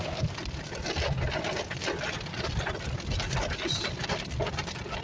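Heavy rain hitting the roof and windshield of a moving car, heard from inside the cabin as dense, irregular patter over steady engine and road noise.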